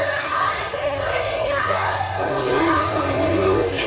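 A long, steady horn blast sounding several pitches at once, over voices and a low rumble from the street.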